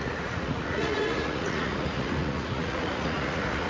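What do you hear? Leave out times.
Steady din of vehicle engines and traffic.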